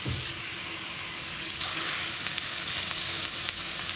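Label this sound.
frying pan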